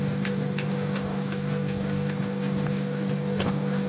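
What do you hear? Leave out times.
A cat chewing and licking a strawberry held out to it.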